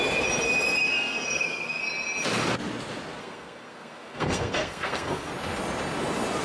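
Subway train pulling in and braking, with high brake squeal over its fading running noise, then a short hiss. About four seconds in comes a sharp bang with a few rattles, followed by the steady hum of the train.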